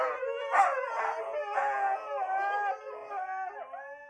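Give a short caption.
Several huskies howling together: long, wavering howls that overlap one another, broken by short yips.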